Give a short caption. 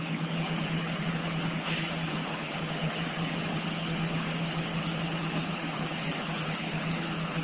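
A BN5-12 progressive cavity pump, driven by an electric motor on a variable-frequency drive, running in reverse while pumping thick, 4000 cSt HiTEC fluid.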